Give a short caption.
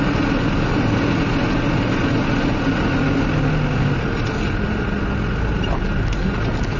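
A vehicle's engine running steadily while driving along a road.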